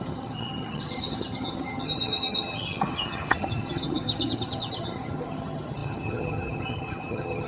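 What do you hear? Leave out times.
Several small backyard birds chirping and singing short, fast trills in overlapping phrases throughout.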